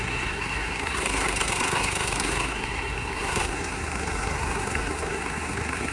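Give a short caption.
Escorts tractor's diesel engine running steadily while pulling a disc plough through turf.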